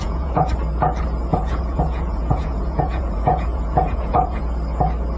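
Chef's knife striking a wooden cutting board in an even rhythm, about two cuts a second, as soaked rock tripe mushroom is cut into thin strips. A low steady hum lies underneath.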